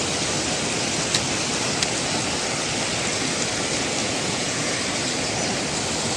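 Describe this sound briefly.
Steady rushing of flowing water in an irrigation channel, with a few short sharp ticks.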